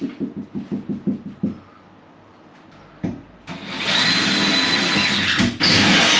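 Cordless drill running a hole saw through the plasterboard ceiling: about three and a half seconds in it starts a loud cut with a steady whine, breaks off for an instant near six seconds, then runs on to just before the end. Before that comes a quick run of light knocks.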